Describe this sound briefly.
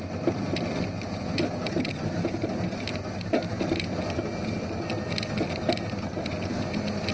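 Off-road 4x4's engine running under load as it crawls up a rocky climb, with scattered knocks and clunks over the rock.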